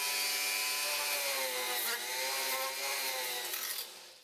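Dremel-type rotary tool driven through a flexible shaft, its motor running at high speed with a steady whine while the bit grinds away the rim of a hole in polyethylene. The pitch dips slightly about two seconds in, and the motor winds down and stops near the end.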